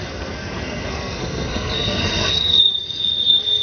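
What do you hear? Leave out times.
Double-stack intermodal freight cars rolling past, a loud, dense rumble and rattle of wheels on rail.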